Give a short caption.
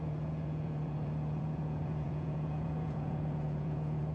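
Kubota mini excavator's diesel engine running steadily at a constant pitch, heard from the operator's seat.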